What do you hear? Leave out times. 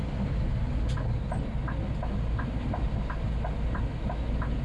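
Scania P380 dump truck on the road: a steady low drone of engine and road noise.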